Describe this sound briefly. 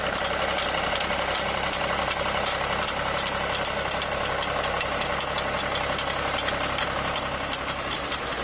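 A tractor engine runs steadily while a tractor-mounted JJ Broch bulb planter works.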